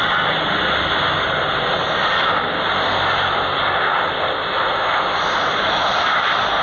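Jet engines of a VietJet Air twin-jet airliner at takeoff power during the takeoff roll and rotation: a steady noise with no clear pitch.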